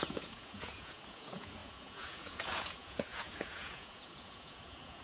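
A steady, high-pitched chorus of insects runs without a break. A few faint clicks and rubs come from a rangefinder being handled.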